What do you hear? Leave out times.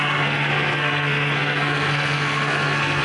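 Machinery of a breakfast-cereal extrusion line running: a steady, loud factory hum with a constant low drone and an even whirring noise over it.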